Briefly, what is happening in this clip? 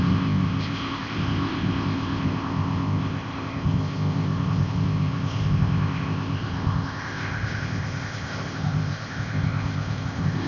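Komatsu PC360 LC excavator's diesel engine running steadily during demolition work.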